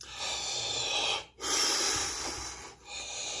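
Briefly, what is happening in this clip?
A man breathing deeply and forcefully, Wim Hof-style.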